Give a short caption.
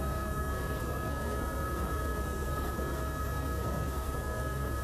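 Tour helicopter running on the helipad with its main rotor turning: loud, steady engine and rotor noise with a constant high whine over it.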